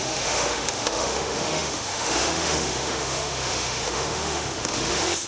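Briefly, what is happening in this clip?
Enduro motorcycle engine running as the bike is ridden along a rough forest track, revving up and down.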